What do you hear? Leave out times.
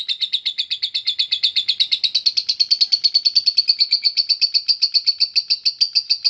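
Lovebird 'ngekek'.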